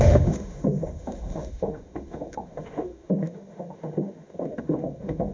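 Small waves lapping and slapping irregularly against a boat hull, with a burst of wind rumble on the microphone at the start.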